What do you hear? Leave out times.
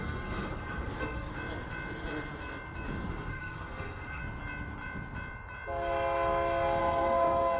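Approaching freight locomotive sounding its multi-chime air horn in the grade-crossing pattern of long, long, short, long, over the low rumble of the train. The last long blast is the loudest as the train draws near.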